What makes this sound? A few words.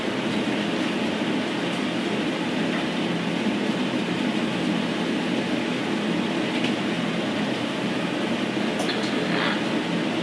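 noise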